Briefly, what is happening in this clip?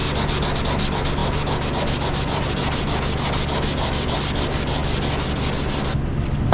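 Sanding on a primed car fender.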